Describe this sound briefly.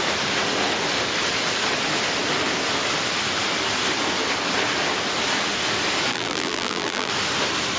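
Loud, steady rushing noise with no rhythm, tones or breaks, like a hiss or a waterfall.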